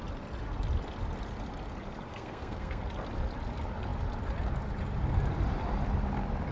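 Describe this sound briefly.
City street noise: a steady low rumble of traffic.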